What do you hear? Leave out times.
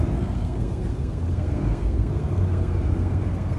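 Steady low background rumble.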